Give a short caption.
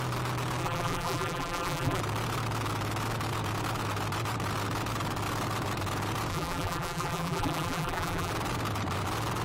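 Supercharged nitromethane V8 of an AA/FD slingshot dragster idling just after fire-up through open zoomie headers, very loud and steady.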